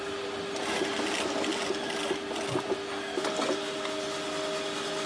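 Pfaff industrial sewing machine stitching a leather shoe upper: a steady motor hum with irregular short ticks. A second, higher tone joins in about halfway through.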